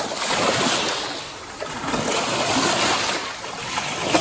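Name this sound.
waves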